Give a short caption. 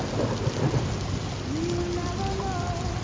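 Steady rain pattering against windows.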